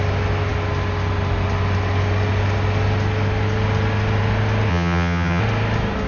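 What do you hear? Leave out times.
Vehicle engine running steadily while driving, with road and wind noise. Its note slowly rises.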